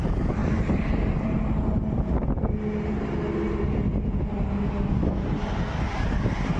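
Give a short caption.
Road traffic going by steadily on a highway, mixed with wind on the microphone.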